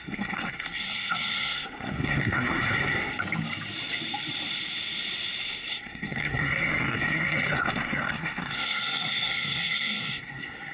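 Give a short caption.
A scuba diver breathing through a regulator underwater: a hiss of drawn air alternates with the bubbling rush of exhaled bubbles, about four slow breaths.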